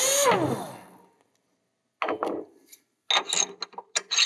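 Metal tooling being handled at the mill's spindle as the drill is taken out: scattered clicks and short clattering rattles in the second half. In the first second there is a brief tone that rises, then falls.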